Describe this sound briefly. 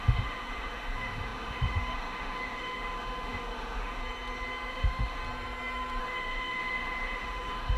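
Electric go-kart motor whining steadily, with a few dull thumps from the kart now and then.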